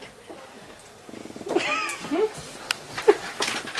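Short wavering, meow-like vocal calls that bend up and down in pitch. They begin with a buzzing creak about a second in, and a few sharp clicks come near the end.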